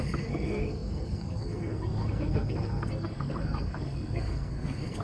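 Backyard ambience: a steady high drone of insects, with a short high chirp about half a second in and a few faint ticks over a low rumble.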